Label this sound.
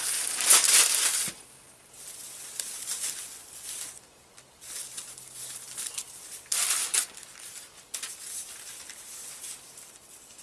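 newspaper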